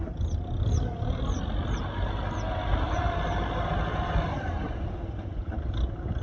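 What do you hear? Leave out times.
Kubota M6040SU tractor's four-cylinder diesel engine running steadily.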